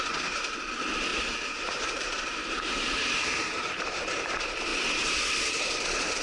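A snowkiter sliding across icy, slushy spring snow: a steady scraping hiss with two faint steady whistling tones, swelling and easing every few seconds.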